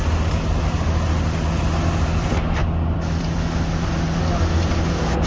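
Steady low engine drone and road noise inside a moving intercity bus.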